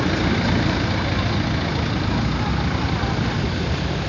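A motor vehicle's engine running close by in street traffic: a steady low rumble.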